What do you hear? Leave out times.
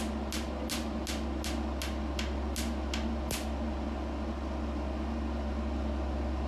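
Picosecond laser handpiece firing pulses on facial skin.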